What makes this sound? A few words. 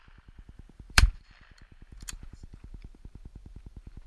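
shotgun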